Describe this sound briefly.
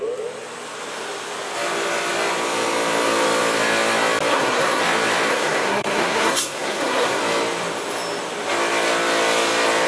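Fine 1000-grit wet-and-dry abrasive paper rubbed back and forth by hand over the steel blade of a caulking iron, a steady hiss.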